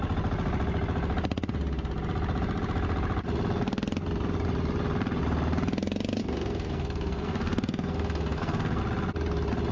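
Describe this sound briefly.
Engine of a motorized outrigger boat (bangka) running steadily while the boat is under way.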